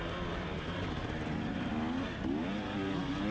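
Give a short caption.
Off-road racing engine under hard riding, its pitch rising and falling again and again as the throttle is worked on and off through the race course.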